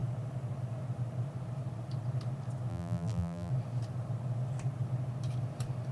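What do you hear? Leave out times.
A steady low hum, with faint scattered light clicks of small plastic and metal parts as the top frame of a Samsung Galaxy Note 9 is handled and pried loose.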